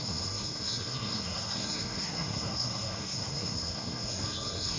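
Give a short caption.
Steady high-pitched chirring of crickets, with a few short bird chirps now and then over a low steady background rumble.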